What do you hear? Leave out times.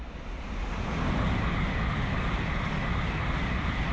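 Tokaido Shinkansen bullet trains passing straight through a station at high speed. Two passes.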